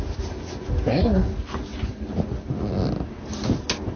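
A short vocal call gliding up and down in pitch about a second in, a fainter one near three seconds, and a sharp click just before the end.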